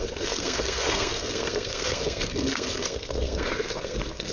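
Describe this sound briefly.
Water sloshing and trickling.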